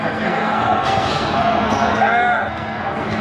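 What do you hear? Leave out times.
Live sound of a basketball game in a large gym: the ball bouncing on the hardwood court and sneakers squeaking, under a steady, echoing chatter of players' and spectators' voices.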